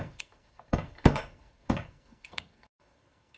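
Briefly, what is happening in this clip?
Homemade two-transistor multivibrator buzzer (burglar-alarm version, with 0.1 µF capacitors) sounding through a small 8-ohm speaker.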